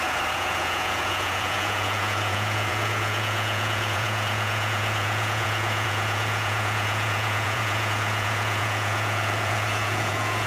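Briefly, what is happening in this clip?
Diesel railcar engine running with a steady low drone, heard from inside the cab while the train rolls slowly along the track.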